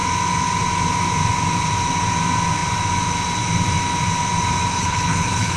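A steady mechanical hum with a low drone and a constant high whine, unchanging throughout.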